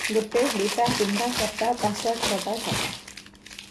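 Wrapper crinkling and rustling in hands for about three seconds, over a girl's short vocal sounds, dying away near the end.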